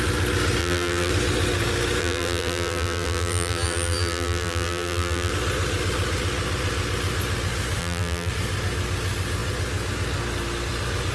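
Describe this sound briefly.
Honda CBR1000RR inline-four sportbike engine idling steadily through its stock exhaust.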